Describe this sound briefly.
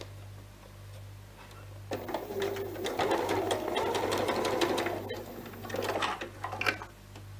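Domestic electric sewing machine stitching a shoulder seam in stretch fabric.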